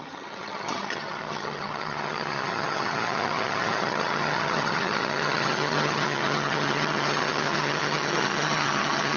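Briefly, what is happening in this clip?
Scania R-series truck engine running as the tractor unit pulls a refrigerated semi-trailer slowly past, getting louder as it draws near.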